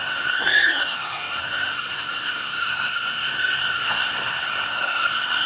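Small quadcopter's four brushless motors and 3-inch propellers whining in a hover. The pitch rises and falls briefly about a second in, then holds steady while the flight controller keeps the drone at a set altitude in altitude-hold mode.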